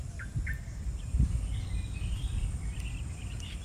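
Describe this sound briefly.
Birds chirping and calling in mangrove forest, many short calls throughout, over a steady high-pitched insect drone and a low rumble.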